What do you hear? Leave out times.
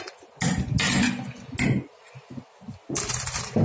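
A metal spoon clinking and clattering against dishes as boiled chickpeas are spooned onto a plate of crisp fried bread squares: a run of separate, irregular clinks.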